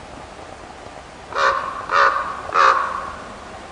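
A corvid calling three harsh caws in quick succession, each about a third of a second long and spaced roughly half a second apart.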